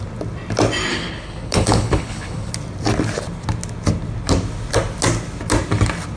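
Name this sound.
slime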